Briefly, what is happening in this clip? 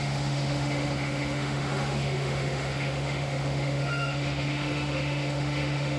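Heavy truck's diesel engine running steadily at an unchanging speed.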